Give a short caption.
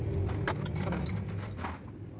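Metal hand tools clinking and knocking against a truck engine's cylinder head as a mechanic works on it with a socket wrench, in sharp scattered strikes.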